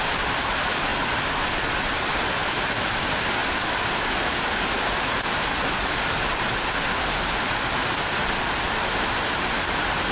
while windows are open, Maribor, Slovenia - night rain
August 2014